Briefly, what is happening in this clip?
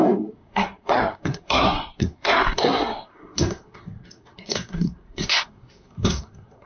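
Small magnetic balls snapping and clicking together as strips of them are pressed into a model: an irregular run of sharp clicks with a few longer clattering rattles.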